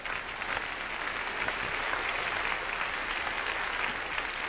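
A large congregation applauding: dense steady clapping from many hands.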